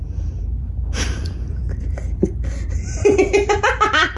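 A sharp breath about a second in, then from about three seconds in a burst of rapid, loud laughter, a quick run of ha-ha pulses.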